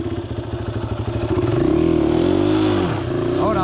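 KTM 500 EXC-F's single-cylinder four-stroke engine running low, then revving up and down a few times as the rider works the throttle on a steep dirt climb. The rear tyre is spinning without traction.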